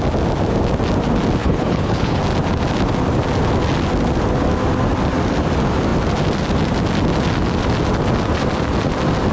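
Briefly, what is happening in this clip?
Heavy wind rush on the microphone at highway speed, with the Kawasaki ZX-10R's inline-four engine running steadily underneath at cruising revs.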